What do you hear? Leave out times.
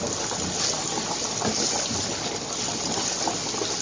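Chopped onion and garlic frying in oil in a non-stick pan, with a pot of pasta water boiling alongside: a steady soft sizzle and bubbling. A few light scrapes and taps of the silicone spatula against the pan break in.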